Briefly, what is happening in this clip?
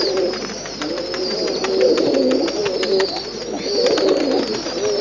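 A flock of domestic pigeons cooing continuously, many overlapping coos, with a steady high chirring in the background.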